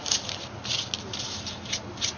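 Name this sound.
paintbrush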